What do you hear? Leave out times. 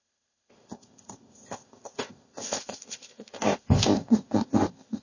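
Rabbit sounds: a rapid run of short clicks and grunts in several clusters, with brief pauses between them.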